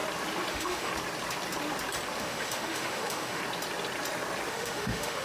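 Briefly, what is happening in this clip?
Chicken curry sauce simmering in a pot.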